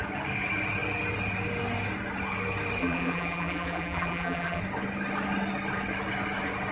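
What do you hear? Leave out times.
Hitachi crawler excavator's diesel engine running steadily under close microphone, with a high hydraulic whine as the boom and bucket work in the swamp mud.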